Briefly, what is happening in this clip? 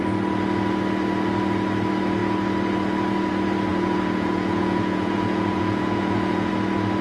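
1972 Weiler Matador SV lathe running at 800 rpm under power feed while a small boring bar takes a light finishing cut in a gear blank's bore. It makes a steady machine hum with a whine.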